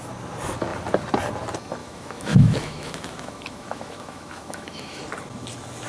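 Boxer puppies wrestling and mouthing each other: soft scuffling, small clicks and chewing sounds, with one dull thump about two seconds in.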